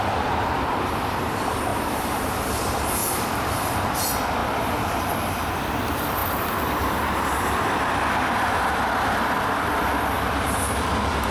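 Double-stack intermodal well cars of a freight train rolling past with a steady rumble of wheels on rail. A few brief high-pitched wheel squeals come about three and four seconds in and again near the end.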